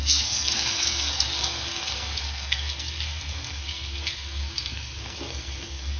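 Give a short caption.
Batter-coated potato slices deep-frying in hot oil in a kadhai.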